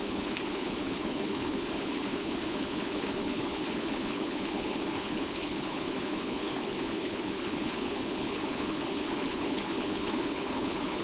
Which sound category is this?
Soundscapes > Nature